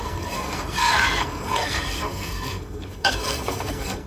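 Metal spoon stirring and scraping around the bottom of a stainless steel saucepan of boiling milk, sugar and butter, in uneven strokes with a short pause about three seconds in.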